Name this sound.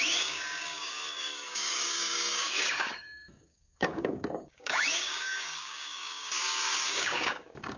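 circular saw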